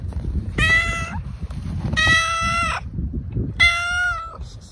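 A cat meowing three times, each call under a second long, over a low rumble.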